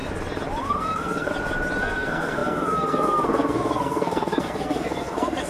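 An emergency vehicle's siren wailing through one slow cycle: it rises sharply about half a second in, then falls gradually over the next several seconds. Beneath it runs a steady low rumble from a helicopter overhead.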